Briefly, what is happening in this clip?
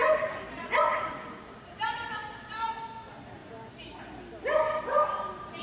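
A dog barking in sharp, high yips.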